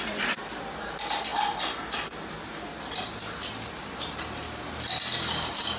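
Scattered light metallic clicks and clinks as a spirit level and a core-drilling machine's mount are handled and set against a wall; the drill motor is not running.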